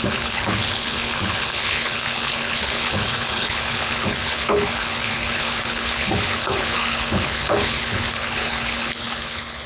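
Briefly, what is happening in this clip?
Chopped onion, ginger, garlic and green chilli sizzling in hot oil in a nonstick frying pan, sautéing. A wooden spatula stirs them, knocking against the pan a few times.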